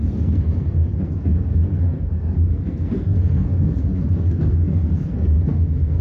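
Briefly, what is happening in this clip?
Ride noise inside a moving 71-623-02 low-floor tram: a steady low rumble of the wheels on the rails and the running gear, with scattered clicks and knocks.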